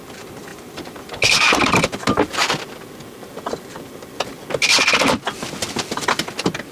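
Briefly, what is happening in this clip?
Cordless drill driving screws into MDF strips in short bursts of motor whine.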